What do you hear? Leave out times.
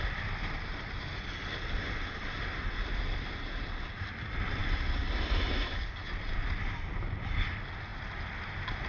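Snowboard sliding and carving down a groomed slope, its base and edges hissing and scraping on the snow, with wind rumbling on the camera's microphone; the scraping swells louder a few times as the board turns.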